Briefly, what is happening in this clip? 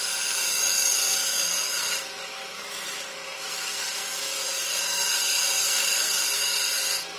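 Wood lathe running with a steady motor hum while a skew chisel cuts beads into a spinning walnut spindle, the scraping hiss of the cut coming and going in passes with brief pauses.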